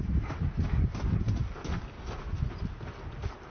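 A person's and a dog's footsteps crunching on gravel in a steady walking rhythm, over a low rumble that eases off near the end.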